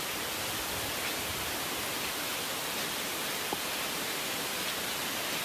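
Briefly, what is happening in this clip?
Wind blowing through the treetops and leaves: a steady, even hiss with no break.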